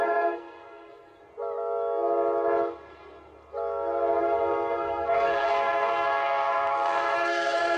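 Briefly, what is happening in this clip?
Nathan AirChime K5LA five-chime locomotive horn sounding four blasts, the last one long and held.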